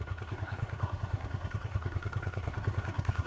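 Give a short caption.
Single-cylinder diesel engine of a two-wheel walking tractor running steadily while it tows a loaded soil trailer through soft ploughed ground.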